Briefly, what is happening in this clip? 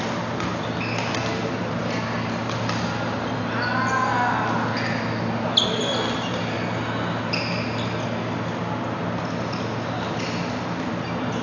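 Badminton rallies in a large hall: sharp racket strikes on the shuttlecock and short squeaks of court shoes on the floor, with players' voices, over a steady low hum.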